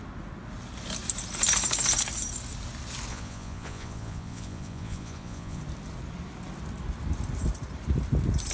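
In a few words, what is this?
metal jingle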